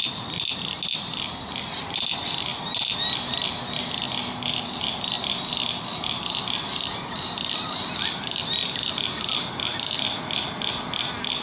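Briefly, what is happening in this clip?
Wetland animal chorus of high repeated chirps.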